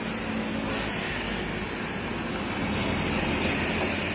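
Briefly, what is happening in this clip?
City road traffic, cars and motorcycles passing steadily.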